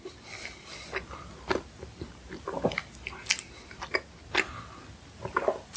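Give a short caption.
Close-miked chewing of soft cream-filled bread.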